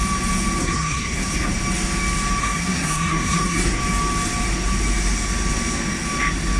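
Rotary scrubber running: the big drum turning on its motor-driven support wheels, a steady mechanical drone with a low hum and a constant high whine.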